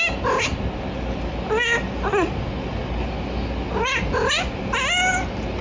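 Domestic cat meowing at its owner in a talkative run of about eight short meows, some bending up and down in pitch. The meows come in groups of two or three with short pauses between.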